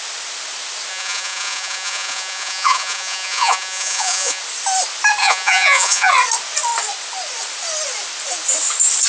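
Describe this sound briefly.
Jagdterrier whining in two spells of short, high-pitched, falling whimpers, with a quiet gap between them.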